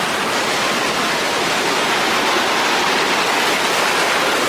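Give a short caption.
Steady rush of falling water, a continuous even splashing with no breaks.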